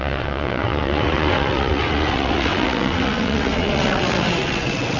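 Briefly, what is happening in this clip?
Delta twin-engine jetliner climbing out after takeoff and passing overhead.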